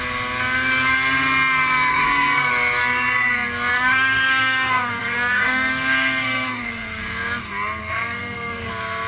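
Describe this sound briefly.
Snowmobile engine running under load, its pitch rising and falling with the throttle.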